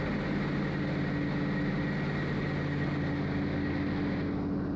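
An engine on a bowfishing boat running steadily at an even speed, a constant low droning hum.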